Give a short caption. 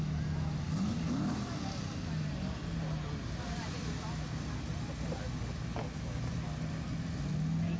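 1985 Chevrolet pickup's engine working at full throttle under load while pulling a weight-transfer sled.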